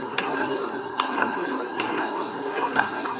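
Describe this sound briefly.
Hand-cranked benchtop centrifuge being spun up.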